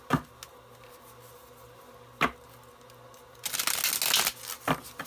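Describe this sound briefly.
Luna Soul tarot deck being shuffled by hand.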